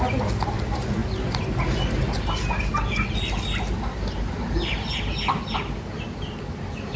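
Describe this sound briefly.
Aseel chickens clucking, with runs of quick high chirps.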